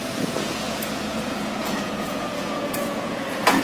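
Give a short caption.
KiwiRail DC-class diesel-electric locomotive (EMD G22AR) pulling a passenger train away, its engine running steadily and growing louder as it nears and passes.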